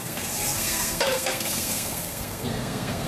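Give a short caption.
Cooking at a stove: a metal utensil clinks against the pan a few times.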